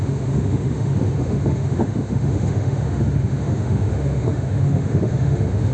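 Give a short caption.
Steady low rumble of a river tour boat's engine under way, with wind buffeting the microphone and faint voices of passengers.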